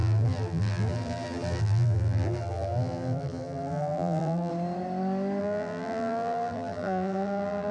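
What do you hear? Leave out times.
Race car engine.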